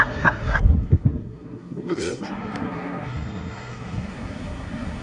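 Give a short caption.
Steady roar of Niagara Falls mixed with wind on the microphone.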